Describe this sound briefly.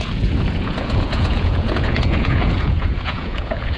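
Mountain bike riding down a rough, rooty trail: wind rumbling on the camera microphone, with the bike's chain and frame rattling in many quick knocks over roots and rocks.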